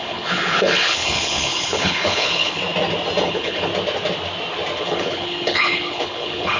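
Popcorn machine's kettle tipped to dump a fresh batch: popcorn rattling and spilling out with metal clattering, loudest between about a half and two and a half seconds in, and a few sharp clanks near the end.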